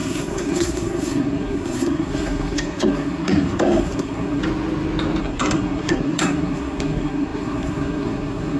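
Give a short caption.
Clunks, clicks and rattles of wood and metal as a workpiece is taken off a wood lathe and a four-jaw chuck is fitted onto the headstock spindle, coming in irregular bursts.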